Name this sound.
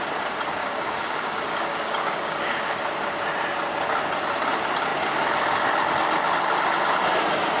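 truck engine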